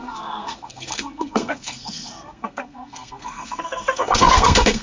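Aseel chickens clucking, among small scratches and scuffles; about four seconds in comes a loud, rough scuffle lasting under a second, the loudest sound.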